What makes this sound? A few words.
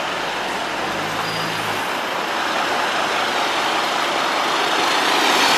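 fire engine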